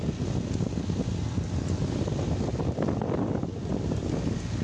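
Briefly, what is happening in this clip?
Wind buffeting the microphone over rushing sea water and the steady low running of a fishing boat under way.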